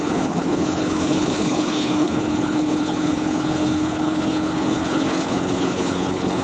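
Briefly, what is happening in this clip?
Motorbike engine running under way in traffic, with road and wind noise.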